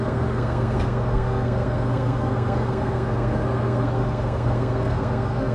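A steady low mechanical hum that runs without change.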